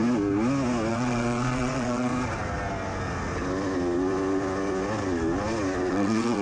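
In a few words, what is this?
motorcycle engine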